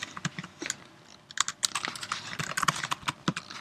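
Typing on a computer keyboard: a run of quick key clicks, with a short pause about a second in before the typing picks up again.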